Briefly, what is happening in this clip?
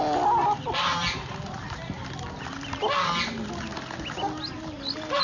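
Domestic poultry calling.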